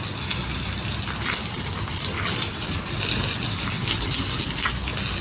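Water from a garden hose spraying in a steady gushing stream onto grass and soil, with short splashes throughout.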